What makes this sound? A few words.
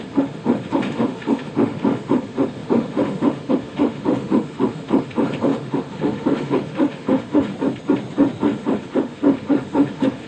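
steam locomotive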